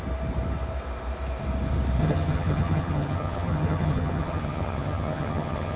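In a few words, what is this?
diesel locomotive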